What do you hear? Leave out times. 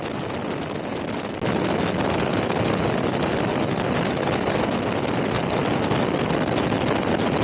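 Motorcycle riding at speed: steady wind rush and engine and road noise on the bike-mounted microphone.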